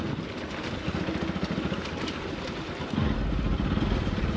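Single-cylinder Bajaj Pulsar NS motorcycle engine running at low revs, heard from the rider's seat as the bike picks its way along a rough dirt trail. A little over three seconds in, the engine sound turns louder and deeper.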